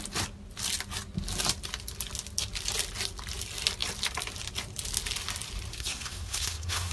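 Slime being kneaded by hand: a dense, irregular run of sticky clicks and crackles that does not let up.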